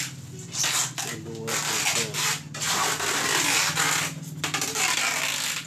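Plastic wrap and styrofoam boxes rustling and rubbing as they are handled, in a run of noisy scrapes of about a second each.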